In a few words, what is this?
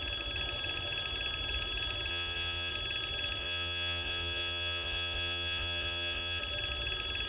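crossing bell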